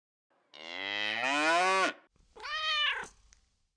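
Long-haired tabby cat meowing twice: a long call that climbs in pitch, then a shorter one that rises and falls.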